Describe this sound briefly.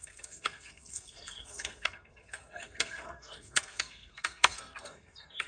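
Irregular sharp knocks and clicks of a knife blade striking a wooden chopping stump while a large rohu is cut up.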